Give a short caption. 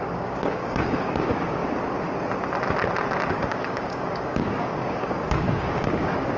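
Aerial fireworks shells bursting.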